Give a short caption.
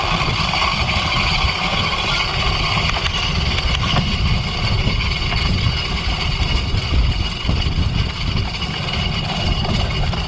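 Wind rumbling on the microphone of a camera riding along with a cyclocross bike, together with the bike's rumble and rattle over rough race ground.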